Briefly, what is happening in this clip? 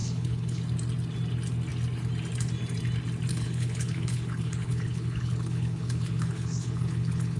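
Steady low electrical hum of a microwave oven running, with eggshells cracked against a nonstick frying pan.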